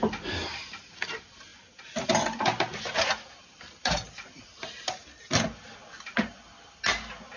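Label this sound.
hammer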